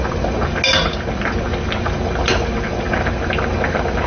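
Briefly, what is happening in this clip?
Spaghetti boiling in a pot of water on a gas burner, a steady bubbling hiss, while tongs stir the noodles and knock and clink against the pot about a dozen times, the sharpest clink late on.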